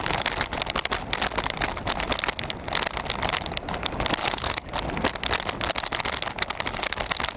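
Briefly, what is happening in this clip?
Onboard sound of a mountain bike riding over a rough dirt and grass farm track: a steady rush of wind and tyre noise with constant rattling and knocking from the bumps.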